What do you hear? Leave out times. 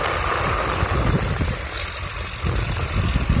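Bicycle towing a dog trailer, rolling along a paved street: steady tyre and wheel noise with wind buffeting the microphone.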